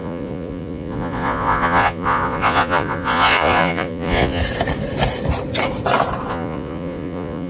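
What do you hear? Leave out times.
Scissors making short snipping cuts into printed cardstock, in several separate runs of snips with pauses between them.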